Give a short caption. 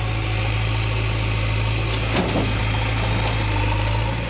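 Sonalika DI 47 RX tractor's three-cylinder diesel engine running steadily at idle, its level stepping down and up a few times, with a couple of brief knocks.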